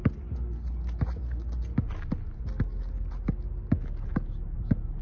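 A basketball being dribbled on an asphalt court: about ten sharp bounces at an uneven pace of roughly two a second.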